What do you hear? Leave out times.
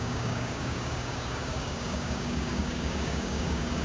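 Steady rushing noise with a low hum from a parked airliner and the gate's air-handling equipment, heard from inside a jet bridge.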